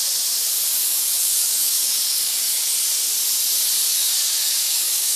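A steady, high-pitched hiss at an even level, with no breaks or pulses.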